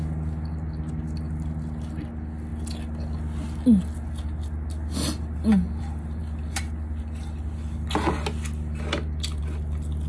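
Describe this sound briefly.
Close-up mouth sounds of a person chewing a mouthful of rice and greens eaten by hand, with a few sharp clicks.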